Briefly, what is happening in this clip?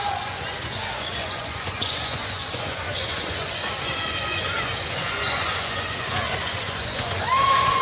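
Basketball being dribbled on a sport-tile court during a game in a large hall.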